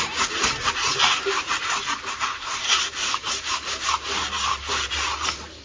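Fine-grit sandpaper rubbed by hand over a dresser's hardware in quick back-and-forth strokes, several a second, polishing out stains to bring up a shine.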